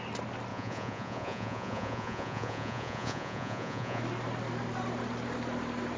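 Motor cruiser's engine running slowly as the boat eases into a lock, a steady low hum.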